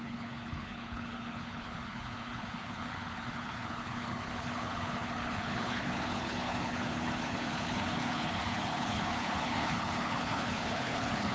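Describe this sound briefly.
John Deere tractor pulling a liquid manure tanker, its engine running steadily.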